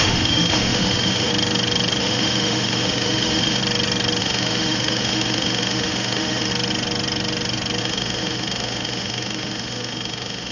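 Film projector running: a steady mechanical whir and rattle with a constant hum, a few clicks about at the start, slowly fading toward the end.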